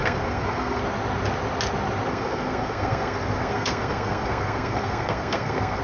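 Small screwdriver clicking and tapping on the plastic back of a wall clock as its screws are driven in: about seven sharp, scattered clicks over a steady low hum.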